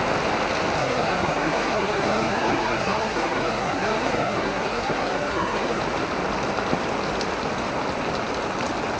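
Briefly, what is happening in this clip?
Heavy rain falling steadily, a dense, unbroken spatter of drops hitting an umbrella overhead.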